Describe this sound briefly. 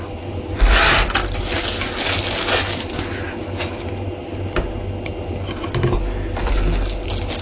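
Clear plastic blister packaging and plastic bags crinkling and clicking as they are handled during unpacking.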